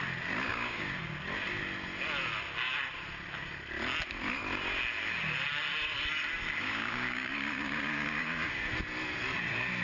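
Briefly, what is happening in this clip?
Dirt bike engine revving up and dropping off again and again as the rider accelerates out of corners and shuts off for the next, heard close from the bike itself.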